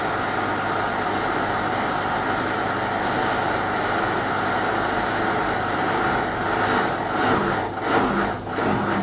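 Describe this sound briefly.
Whirlpool front-loading washing machine running, on a machine that fails to spin.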